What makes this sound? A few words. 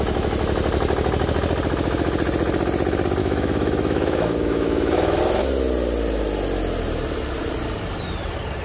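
diesel engine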